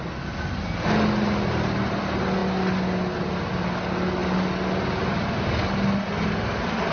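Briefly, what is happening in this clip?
Large tracked whole-tree chipper's diesel engine running under load while it chips whole trees.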